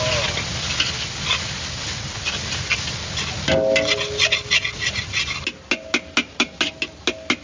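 Food sizzling in a hot pan, then a metal spatula striking and scraping a steel wok as noodles are stir-fried, the wok ringing. Over the last couple of seconds the strikes fall into a quick, regular rhythm of about four a second.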